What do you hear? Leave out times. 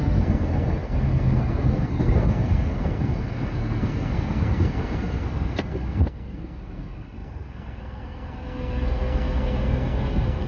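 TransPennine Express passenger train running into the station and passing close by.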